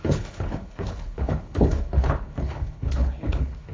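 Footsteps going down basement stairs, a run of uneven knocks about two to three a second.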